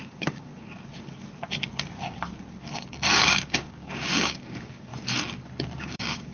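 Chewing a mouthful of cornstarch chunks: faint squeaky crunches and small crackles, with louder crunching about three seconds in and again about a second later.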